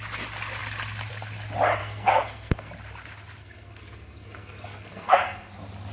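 Springer spaniel barking: two short barks in quick succession about one and a half seconds in, and one more a few seconds later.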